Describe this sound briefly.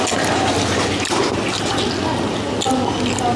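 Wooden chopsticks clicking and scraping against a ceramic bowl.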